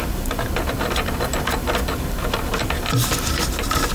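Metal wing nuts being turned off threaded studs by hand on a plywood crate lid: a run of faint clicks and scraping ticks, with one louder knock about two and a half seconds in.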